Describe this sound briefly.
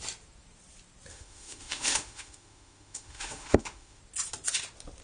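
Short bursts of rustling and scuffling close to the microphone as a cat plays and lunges at the camera.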